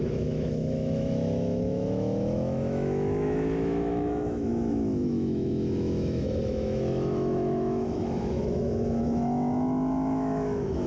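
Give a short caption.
2016 Aprilia Tuono 1100 Factory's V4 engine running under changing throttle.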